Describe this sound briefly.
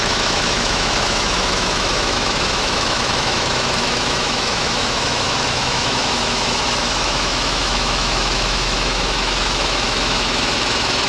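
Engines of a line of parked Japanese army light utility trucks idling together, a steady, even hum.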